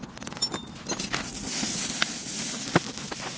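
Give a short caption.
A wire rod scrapes and ticks against a freshly cast metal disc in its sand mould.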